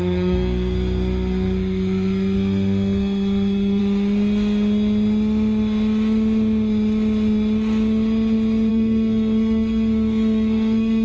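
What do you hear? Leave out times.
SuperTigre G-51 two-stroke glow engine of an RC model plane, heard from on board, running at high rpm with a steady buzzing note.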